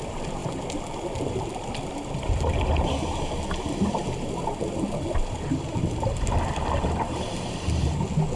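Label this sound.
scuba bubbles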